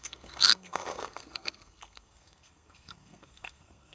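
People eating close to a clip-on microphone: chewing and crunching, with a sharper, louder crunch just under a second in and small clicks of plates and utensils, quieter in the second half.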